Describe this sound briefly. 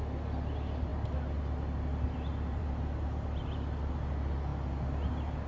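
Steady low mechanical hum of outdoor background noise, with a few faint high chirps and a couple of light clicks.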